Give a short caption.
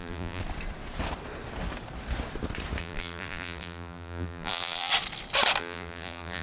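AK-style airsoft rifle firing full-auto bursts, a fast even rattle of shots.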